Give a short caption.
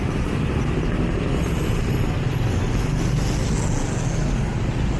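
Busy city street traffic.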